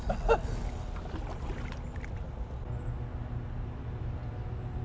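Steady low outdoor rumble with a faint hum, like wind on the microphone or distant traffic.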